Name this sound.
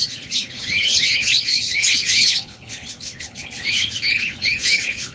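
birds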